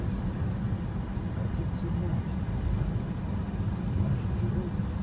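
Steady low rumble of a car heard from inside the cabin while it drives through water on a flooded road, with short hissing splashes now and then.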